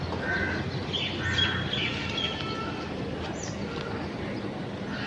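Birds chirping intermittently, with a few short calls and quick high downward chirps, over steady outdoor background noise.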